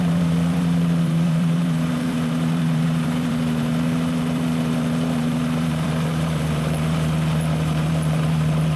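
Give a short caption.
Genesis CE autogyro's engine running steadily with its pusher propeller turning, held at about 2900 rpm while the prerotator spins the main rotor up (pre-spin before takeoff).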